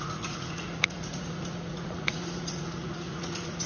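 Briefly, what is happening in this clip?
A large K'NEX ball machine running: plastic balls rolling and clattering through the plastic tracks, giving many irregular clicks and knocks over a steady hum from the motorized lifts.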